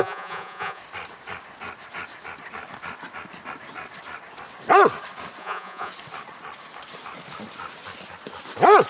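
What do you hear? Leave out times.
A dog barking in short single barks, about a dozen in all.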